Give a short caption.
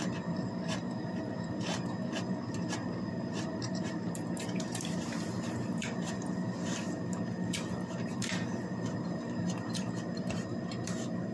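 A person eating with her fingers from a plate: scattered small clicks and taps, with two sharper clicks late on, over a steady low hum in the room.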